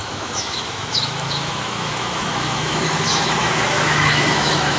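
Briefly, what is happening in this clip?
A motor vehicle passing by.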